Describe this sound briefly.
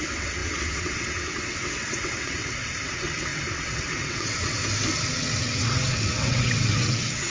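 Bathroom faucet running a thin stream of water into a porcelain sink, spattering over a baby's hands, with faint small ticks.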